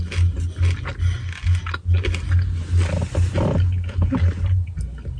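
A person chewing a mouthful of shrimp with closed lips close to the microphone: soft low thuds about twice a second with small wet clicks.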